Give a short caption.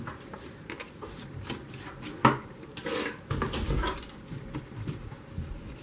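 Small scissors snipping a paper tab in scattered short snips and clicks, with quieter paper-handling noise in between.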